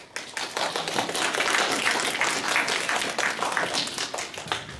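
Audience applauding: the clapping builds over the first second, holds, then dies away near the end.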